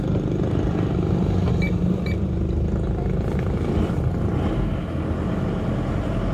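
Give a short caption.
Freshly rebuilt Isuzu Panther diesel engine running steadily, heard from inside the cabin on a slow road test.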